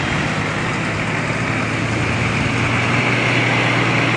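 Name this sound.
vehicle engine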